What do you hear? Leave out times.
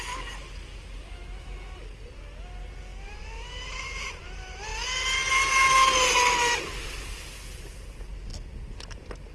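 Whine of a TFL Ariane 2 RC speedboat's brushless electric motor on a 6S battery pack. It makes four hard runs.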